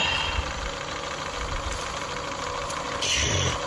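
A steady engine hum, with a short burst of hissing noise about three seconds in.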